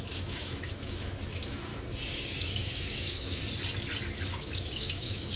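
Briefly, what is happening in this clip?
Handheld shower head running, its spray hissing steadily onto a wet dog's coat and the bathtub floor.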